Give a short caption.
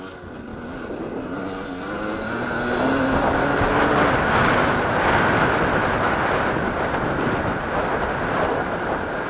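Enduro motorcycle engine accelerating.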